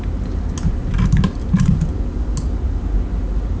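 A few faint, scattered clicks from a computer keyboard and mouse being worked, over a low steady hum.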